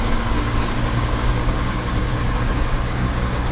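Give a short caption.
Nissan Diesel PF6TB turbo-diesel engine of a Tadano GT550E truck crane running steadily under way, heard from inside the cab with the side window partly open, with road and wind noise over the low engine drone.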